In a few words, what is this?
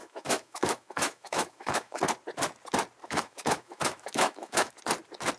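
footsteps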